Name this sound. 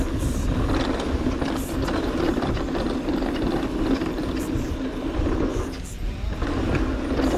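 bicycle freehub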